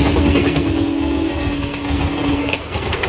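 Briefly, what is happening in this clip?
Electric locomotive sounding its horn: a long steady blast growing louder as it approaches.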